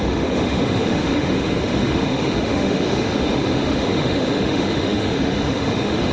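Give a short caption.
Steady cabin noise of a jet airliner descending on approach: engine hum and rushing air with a faint high whine.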